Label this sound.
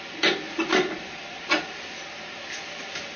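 tool handling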